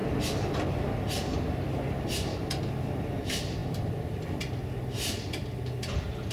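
BR232 'Ludmilla' diesel locomotive's V16 diesel engine idling steadily, with short sharp hisses every second or so and a single thump at the very end.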